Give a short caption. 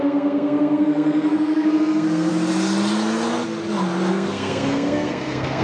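Porsche 997 GT2 and GT3 flat-six engines accelerating hard, one car after another. Each climbs in pitch through a gear, drops at the upshift and climbs again.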